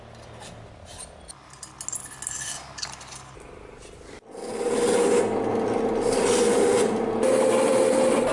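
A few light clicks and scrapes of small metal blowtorch parts being handled. About halfway through, a wire brush wheel spinning in a bench drill press starts scrubbing a metal blowtorch tube held against it, a steady scratchy rasp that is the loudest sound.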